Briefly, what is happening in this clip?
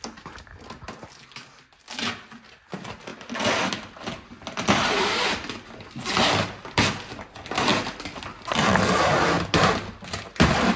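Vinyl wrap film being peeled by hand off a car's painted body panels, in a series of irregular pulls, some long and some short.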